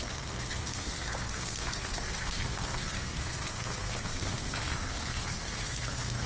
Thunder Storm And Rain (Outside Apt)
Recording a storm going on outside my apartment. Phone was sat in the window while recording with a screen in the way.
Weather, Rain, Lightning, Ambience, Thunder, Thunderstorm, Storm